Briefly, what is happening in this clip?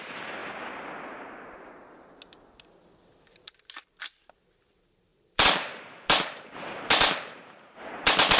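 AR-15 rifle in .223/5.56 being bump fired. A single shot rings out with a long echo.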